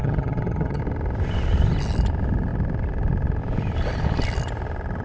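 Hangkai 15 hp outboard motor idling steadily on an inflatable boat, a faint steady hum under the wash of the sea. A few louder rushes of noise come roughly every two seconds.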